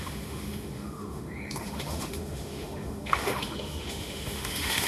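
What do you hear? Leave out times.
Shallow river water splashing and trickling as hands work a gill net in it, water dripping off the net and hands.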